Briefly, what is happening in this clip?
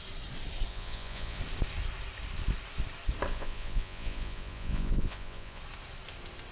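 Raw seasoned lamb steaks sizzling in a hot frying pan as they are laid in one at a time with tongs. The sizzle swells each time a fresh piece goes in, and the tongs knock now and then against the pan.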